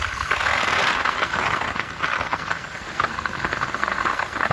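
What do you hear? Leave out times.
Motorcycle on the move, heard from the rider's position: wind rushing and buffeting over the microphone, with the engine running underneath.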